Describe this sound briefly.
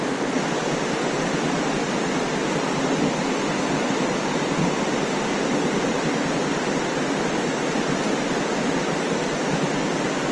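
Steady rush of flowing water from the gorge's stream or falls, an even hiss at a constant level with no breaks.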